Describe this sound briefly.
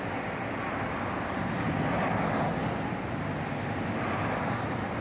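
SEG 2.0 industrial sliding-gate motor running and the steel gate rolling along its track as it slides open. A steady outdoor noise like traffic runs under it.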